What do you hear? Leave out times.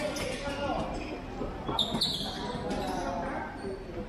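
Futsal ball being kicked and bouncing on a plastic-tile court, a few sharp thuds echoing in a large hall, with shoes squeaking on the court and players calling out.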